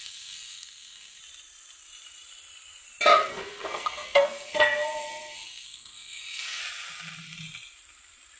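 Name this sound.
frying food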